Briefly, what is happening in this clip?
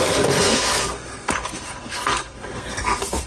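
Cardboard toy packaging being handled.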